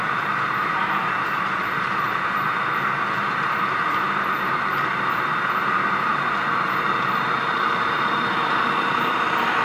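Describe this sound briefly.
HO scale model diesel locomotives running on the layout, making a steady mechanical, engine-like drone.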